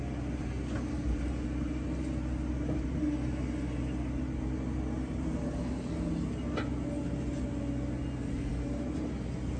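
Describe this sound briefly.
Hyundai hydraulic excavator's diesel engine running steadily, with a few short knocks scattered through.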